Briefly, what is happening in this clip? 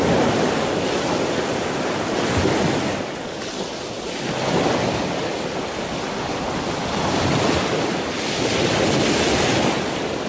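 Heavy storm surf breaking and washing up the beach.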